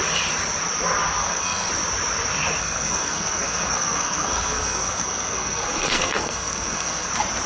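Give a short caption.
Insects calling: one steady high-pitched buzz.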